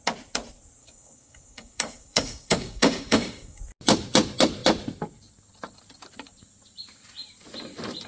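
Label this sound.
bamboo chopping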